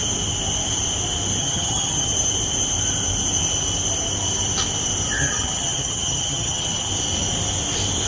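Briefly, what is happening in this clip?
Steady insect chorus of crickets or cicadas: several high, continuous tones held without a break, with a few brief faint calls now and then.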